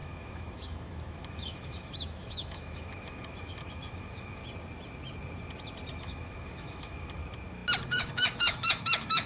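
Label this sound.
woodpecker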